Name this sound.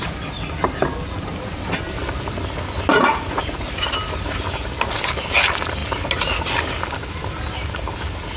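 cooking pot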